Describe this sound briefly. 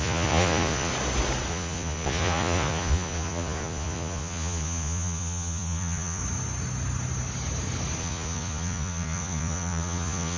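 Longtail boat engine running with a steady low drone.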